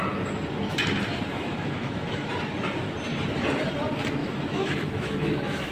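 Steady background din of a large indoor play hall, with faint voices in the distance and a couple of light clicks.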